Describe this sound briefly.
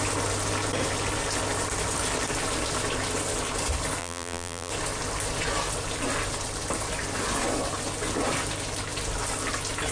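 Thick egusi soup with spinach being stirred in a pot with a wooden spoon, making wet sloshing and scraping, over a steady low hum.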